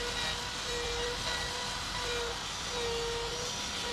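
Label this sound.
router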